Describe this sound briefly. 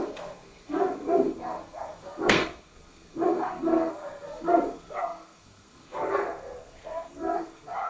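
A pet dog barking repeatedly in quick clusters, worked up by a husky outside.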